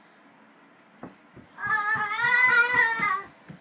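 A toddler's drawn-out, wavering voiced cry for about a second and a half, starting near the middle, over a run of soft low thumps.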